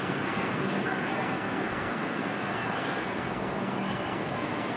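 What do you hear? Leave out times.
R142 subway car running steadily at speed through a tunnel, heard from inside the car: a loud, even rumble of wheels on rail with a steady low hum.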